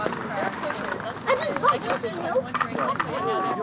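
A kick scooter's small wheels rolling and clacking over a brick-paver driveway, with a few sharp clacks about two seconds in, among children's and adults' voices.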